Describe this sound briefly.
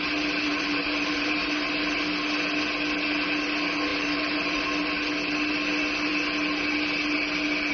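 Steady machine hum and whir inside an enclosed Ferris wheel gondola, with a constant low drone and a higher whine.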